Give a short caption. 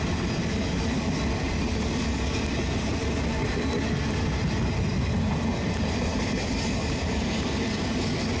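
Freight train cars rolling past close by, a steady loud rumble and rattle of steel wheels on the rails as auto-rack cars give way to boxcars and a tank car.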